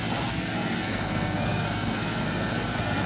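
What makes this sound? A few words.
tractor engine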